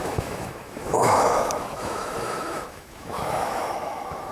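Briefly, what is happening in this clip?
A man settling into a nylon camping hammock.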